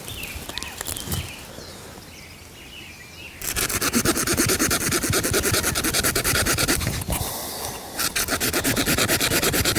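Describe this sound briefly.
Leatherman P4 multitool blade carving a green stick.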